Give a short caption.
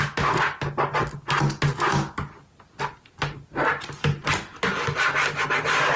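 Squeegee rubbing over a vinyl decal's transfer tape on a plastic bucket in short repeated strokes, pressing the vinyl down.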